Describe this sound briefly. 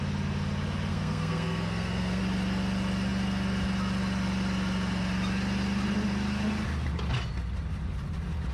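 Log truck's engine held at raised revs to drive the hydraulic side loader.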